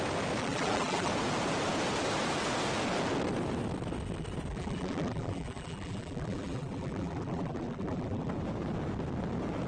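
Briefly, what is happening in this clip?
Steady engine and propeller drone with wind noise inside a jump plane's cabin.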